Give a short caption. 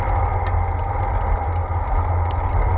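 Steady wind rumble and road noise of a bicycle ridden on a wet road, heard through a handlebar-mounted GoPro Hero 4, with scattered light ticks.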